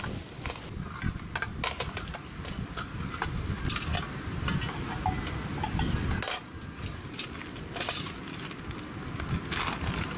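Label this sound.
cicada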